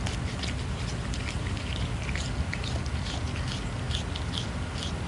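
A house cat chewing blades of cat grass: a run of short, irregular, crisp crunching clicks. One brief thump near the end.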